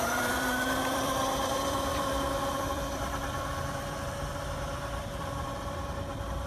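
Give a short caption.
Razor Dune Buggy's electric motor, a 24-volt 400-watt Currie motor overvolted to 36 volts, whining up in pitch as the buggy pulls away.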